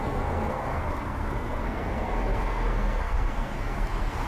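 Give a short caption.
Steady outdoor street ambience in light freezing rain: an even hiss of falling rain over a low rumble, with no distinct events.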